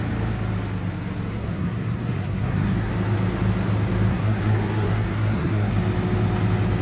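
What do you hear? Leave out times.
Dump truck's diesel engine running steadily with a deep rumble.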